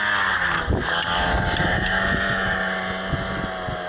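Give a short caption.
Yamaha Enticer 400 snowmobile engine coming closer through deep snow.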